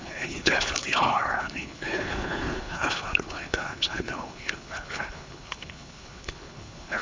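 A man whispering close into the microphone, in breathy phrases with short pauses and a few small clicks between them.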